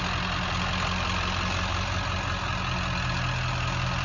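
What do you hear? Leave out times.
1997 Ford F-250's 7.3 L Power Stroke turbo-diesel V8 idling steadily.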